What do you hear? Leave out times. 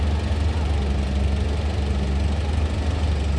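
Diesel engines of a farm tractor and a crawler excavator running steadily, with a few sharp knocks as bucketloads of soil drop into the tractor's trolley.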